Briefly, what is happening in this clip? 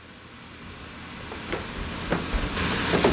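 Rustling that grows louder.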